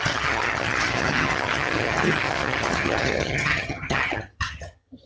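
Congregation applauding. The clapping dies away about four seconds in, leaving a few scattered last claps.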